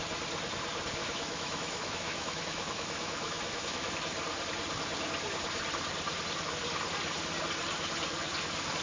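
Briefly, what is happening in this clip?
Steady rush of water in a canal lock.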